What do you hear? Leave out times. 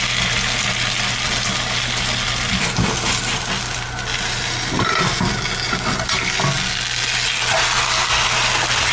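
Shredded cabbage, carrot and egg mixture sizzling as it fries in a square egg pan on a gas hob.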